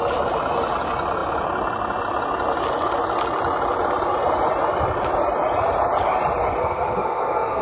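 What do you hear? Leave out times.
Steady crunching of a WPL RC 8x6 semi truck and its multi-axle lowboy trailer rolling over gravel.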